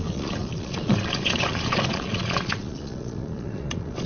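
Broccoli florets being washed by hand in a stainless steel pot of water: irregular small splashes and sloshes as the hand rubs and stirs them, easing off near the end with one sharp click.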